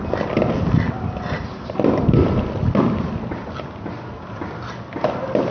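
Scattered knocks and taps from hand plastering work on a cement cornice molding on wooden scaffolding, the loudest about two to three seconds in.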